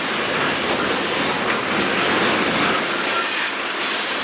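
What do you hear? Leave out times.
Covered hopper cars of a long freight grain train rolling past close by, their steel wheels running loudly on the rails.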